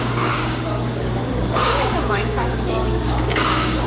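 Indistinct voices in the background over a steady low hum, with brief bursts of higher hiss.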